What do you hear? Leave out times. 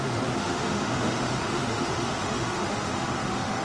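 Fracino Roastilino hot-air coffee roaster running, its blower forcing air up through the beans in a steady, loud whirring hiss.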